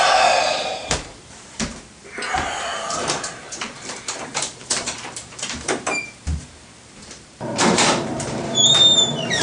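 A man's loud yawn, then a softer breathy sound, then footsteps and door clicks and knocks. Near the end a steady hum starts suddenly, with short squeaks over it.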